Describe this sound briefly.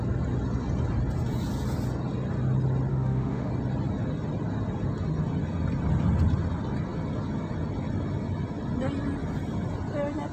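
Steady road and engine noise heard from inside a moving car's cabin: a continuous low rumble of tyres and engine while driving.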